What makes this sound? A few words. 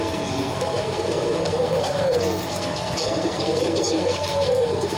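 pigeon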